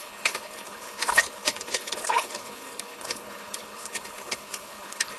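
Irregular clicks, knocks and short scrapes of the front panel and metal chassis of an HP 8165A signal source being handled and pushed together.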